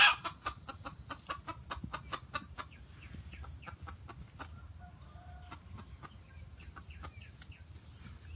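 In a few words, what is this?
rooster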